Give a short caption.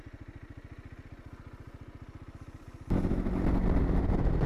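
Lexmoto cruiser motorcycle started on its electric starter.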